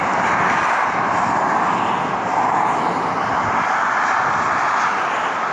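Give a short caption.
Multi-lane freeway traffic: a steady roar of tyres and engines from many cars and trucks, gently swelling and easing as vehicles pass below.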